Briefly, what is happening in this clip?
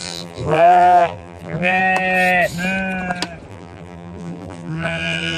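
A flock of sheep bleating.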